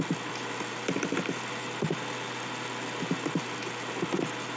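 Computer keyboard keys clicking as a few keystrokes are typed at an uneven, unhurried pace, over a steady faint hiss.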